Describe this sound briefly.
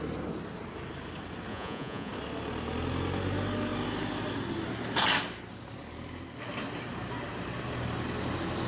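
Diesel engine of a backhoe loader running and moving over a graded roadbed, its note rising and falling, with traffic passing.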